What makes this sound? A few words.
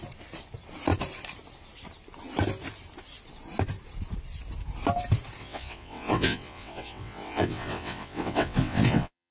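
plastic discs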